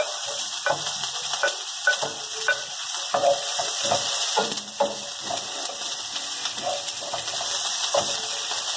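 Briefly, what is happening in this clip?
Chopped onion, garlic and green chili sizzling in hot oil in a frying pan. A wooden spoon stirs them, knocking and scraping against the pan over and over.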